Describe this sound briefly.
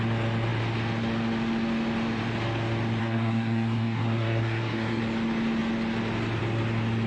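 Hazelnut threshing machine (patoz) running loud and steady.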